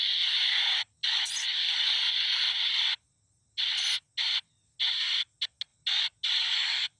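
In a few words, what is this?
white noise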